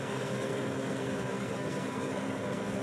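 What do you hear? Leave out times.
John Deere 7780 self-propelled forage harvester running under load while chopping corn: its engine and cutterhead make a steady loud drone with several steady hum tones running through it.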